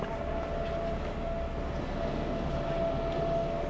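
Chairlift machinery running: a steady mechanical rumble with a constant whine, as the chair is boarded and moves off.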